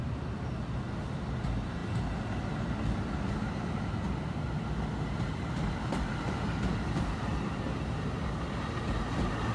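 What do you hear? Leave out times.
NJ Transit multilevel commuter train rolling past: a steady rumble of steel wheels on rail with a few sharp clicks and a faint high whine.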